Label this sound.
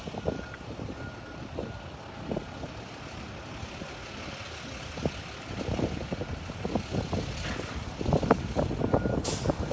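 wind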